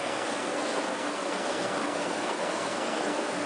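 Train-washing plant spraying water against the side of a JR West 500 series Shinkansen car as it passes through: a steady, heavy rush of water.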